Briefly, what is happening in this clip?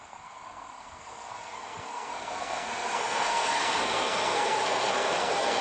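Koleje Małopolskie EN77 electric multiple unit approaching and passing close by.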